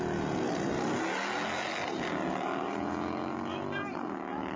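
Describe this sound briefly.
Two Harley-Davidson V-twin bagger motorcycles running side by side, revved in uneven blips.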